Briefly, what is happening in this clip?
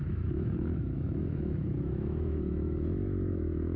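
Honda CRF250X enduro bike's single-cylinder four-stroke engine running hard, heard from on board: the revs climb and drop again and again as the bike accelerates, changes gear and backs off through the track's corners.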